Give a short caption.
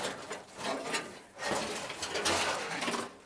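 Rusted sheet-metal body panels of an old Chevrolet scraping, creaking and crunching as they are pulled loose and dragged over leaf litter, in a run of irregular scrapes.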